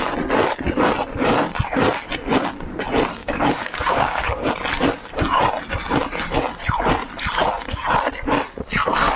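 Close-miked chewing of hard purple ice discs: a dense, irregular run of crunches with no pause.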